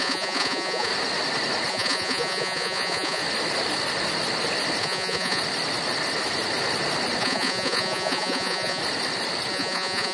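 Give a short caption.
A steady chorus of chirping insects: a constant high hum with a fast, evenly repeating pulse over it.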